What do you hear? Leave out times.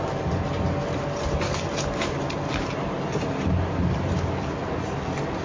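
Hands scooping and pressing potting soil into a plastic seed tray.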